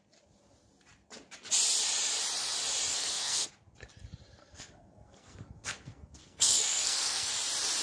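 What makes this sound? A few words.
spray gun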